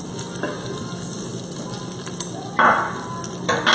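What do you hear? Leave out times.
Hot garlic-infused olive oil and roasted garlic sizzling and popping as they are poured and scraped into a preheated Instant Pot, with scattered taps of a spoon against the pans.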